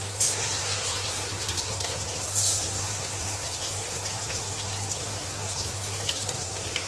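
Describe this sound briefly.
Chicken pakoras deep-frying in hot oil in a kadai: a steady sizzle that flares louder several times as more battered pieces are dropped in. A steady low hum runs underneath.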